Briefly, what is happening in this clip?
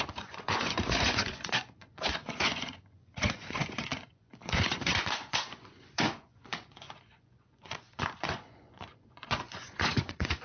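Plastic DVD cases being handled: irregular clacks and knocks as cases are picked up, set down on one another and snapped open and shut.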